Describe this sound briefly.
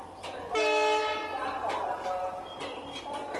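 Express train coaches rolling past at close range, the wheels clattering over rail joints in a steady run of clicks.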